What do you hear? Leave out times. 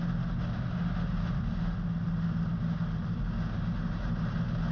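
A car driving along at a steady pace, heard from inside the cabin: a constant low engine and tyre rumble that does not change.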